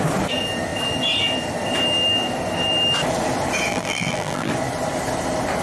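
Busy teahouse background noise with a few short clinks of crockery and a steady high whistling tone lasting about three seconds.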